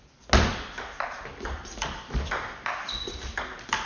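Table tennis rally: the ball clicks off the rackets and the table in quick succession, about two to three hits a second. The clicks start about half a second in, after a brief quiet.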